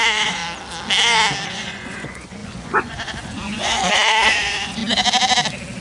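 Zwartbles sheep bleating, about four separate calls, the loudest pair near the end, one with a fast wavering tremble.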